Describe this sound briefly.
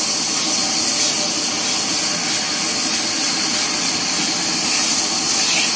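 Horizontal band sawmill running and sawing lengthwise through a neem log, with a steady machine noise and hiss.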